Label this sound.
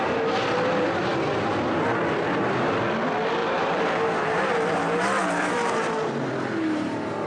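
race car engine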